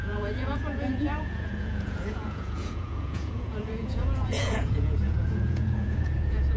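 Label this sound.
siren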